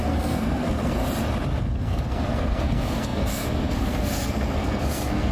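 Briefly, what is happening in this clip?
Busan Metro subway train running: a steady, loud rumble of wheels and running gear, with faint whining tones that slide slowly in pitch.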